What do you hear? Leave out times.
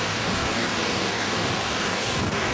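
Wind rushing over the microphone: a steady, even rushing noise.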